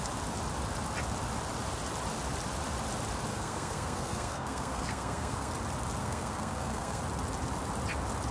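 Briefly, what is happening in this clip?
Heavy rain falling steadily.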